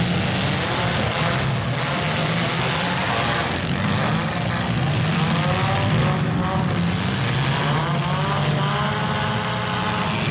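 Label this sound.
car engine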